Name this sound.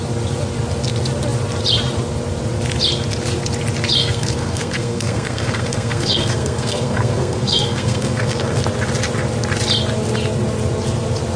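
animal call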